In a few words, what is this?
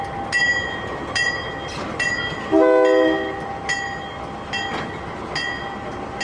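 locomotive horn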